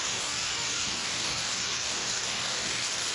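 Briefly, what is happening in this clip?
A steady, even hiss with a faint low hum underneath. It stays unchanged throughout, with no distinct events.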